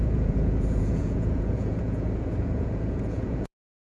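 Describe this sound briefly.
Heavy truck's engine and tyre noise heard from inside the cab while driving at road speed.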